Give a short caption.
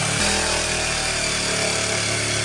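Corded handheld power saw running steadily as it cuts into a thin wood cabinet panel, enlarging a hole; its note shifts a few times during the cut.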